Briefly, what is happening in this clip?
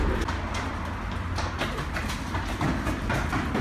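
Irregular knocks and footfalls on concrete over a low rumble of wind on a phone microphone.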